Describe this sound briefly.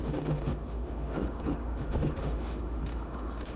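Graphite pencil sketching on paper: faint, scratchy strokes of varying length.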